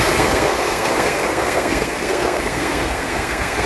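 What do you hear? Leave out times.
Sea waves washing and breaking over the rocks of a breakwater, with wind rumbling on the microphone.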